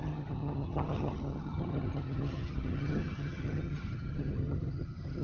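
Strong gusting wind buffeting the microphone: a steady, loud low rumble with no clear pitch.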